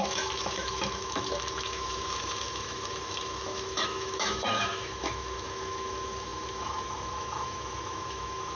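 Wooden spatula stirring liquid in a nonstick pot, knocking against the pot now and then, with a few sharper taps about four to four and a half seconds in, over a steady low hiss. This is tamarind-tomato water just added to hot tempered spices for rasam.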